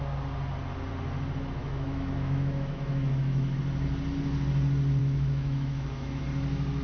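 Toro Z-Master 4000 zero-turn mower's engine running steadily, growing a little louder a few seconds in and easing back near the end.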